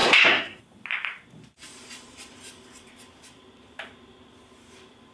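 Pool break shot: the cue ball crashes into the racked balls with a loud crack and clatter. A second smaller crash follows about a second later, then scattered light clicks as the balls knock into each other and the rails.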